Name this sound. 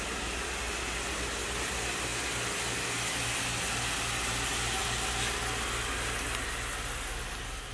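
truck engine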